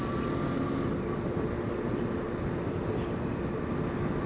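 Motorcycle cruising at a steady speed: a constant engine hum under wind and road noise.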